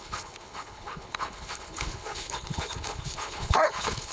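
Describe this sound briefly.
Footfalls and rustling through grass.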